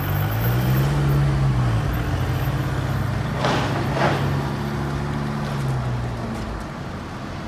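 Road vehicle engines running at a level crossing while the barriers lift, the pitch rising and falling once early on as an engine revs. There are two short hisses about three and a half seconds in.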